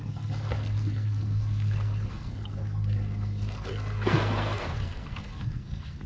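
A bass boat's bow-mounted electric trolling motor hums steadily, then cuts off a little under five seconds in. Just before it stops, something splashes loudly at the water's surface among the lily pads.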